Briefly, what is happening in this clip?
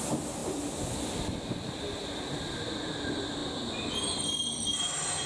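Berlin U-Bahn IK-series small-profile train running into an underground platform with a steady rumble and rush of wheels on rail.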